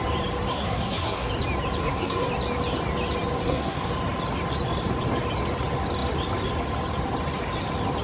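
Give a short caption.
Outdoor spring ambience of many small birds chirping and singing, over a low rumble.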